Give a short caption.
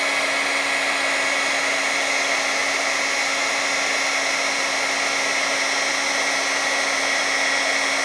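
Electric heat gun running steadily, a blowing fan whir with a whine, shrinking heat-shrink tubing over a wire.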